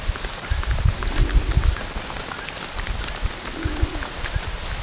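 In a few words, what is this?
pigeon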